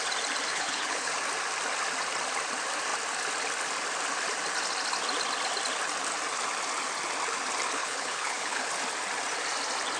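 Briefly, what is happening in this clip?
Shallow creek water flowing over rocks, a steady babble of running water.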